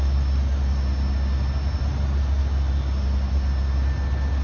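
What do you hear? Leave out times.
Steady, loud drone of a NOAA hurricane hunter aircraft's engines and airflow heard inside the cockpit, with a deep constant hum and a few faint steady high tones over a hiss of noise.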